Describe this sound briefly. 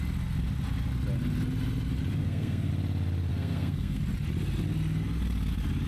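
Triumph Bonneville Bobber's 1200 cc parallel-twin engine running under way.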